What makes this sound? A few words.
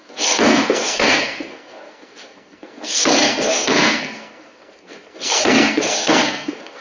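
kick mitts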